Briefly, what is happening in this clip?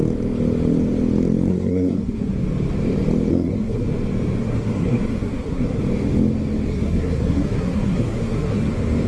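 Motorcycle engine running while riding in traffic, its pitch rising and falling with the throttle several times.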